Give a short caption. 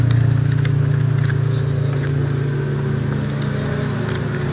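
Strips of fresh coconut leaf rustling and crackling as they are threaded and pulled tight by hand.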